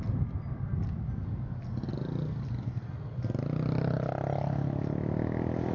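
Motorcycle engine running while riding in traffic, with wind rumble on the camera microphone. About three and a half seconds in, the engine drone comes up louder and steadier.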